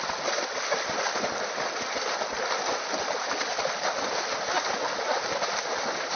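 Water splashing and sloshing steadily in a small paddling pool as several people kick their bare feet in it, a dense crackling spatter of droplets.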